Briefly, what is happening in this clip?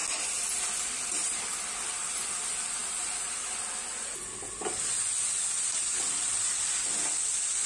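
Diced bottle gourd and chana dal sizzling in a metal kadai as the gourd gives off its water, while a metal spoon stirs and scrapes against the pan with frequent clicks.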